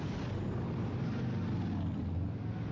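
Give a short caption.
A steady procession of large cruiser and touring motorcycles riding past one after another, their engines running in a continuous loud rumble, with each bike's note rising and falling as it goes by.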